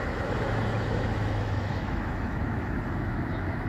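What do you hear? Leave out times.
Steady outdoor background noise, a low even rush such as distant traffic, wind or gentle surf would make, with a few faint high chirps now and then.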